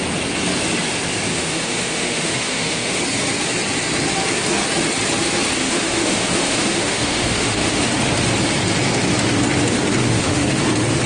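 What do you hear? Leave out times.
A Märklin H0 model BR 23 steam locomotive, an early model from 1962, running along the track with open freight wagons: a steady hum from its motor with the rolling and clicking of small wheels on the rails.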